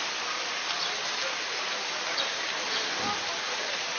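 Steady rushing of running water, an even hiss with no clear rhythm.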